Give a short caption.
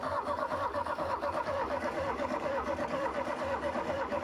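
Air-cooled flat-four engine of a Volkswagen Super Beetle being turned over by its starter motor: a short bump of the starter.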